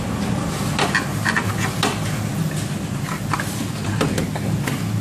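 Light clicks and taps of parts being handled inside an opened Canon plotter printer while it is taken apart, scattered a few times over a steady low hum.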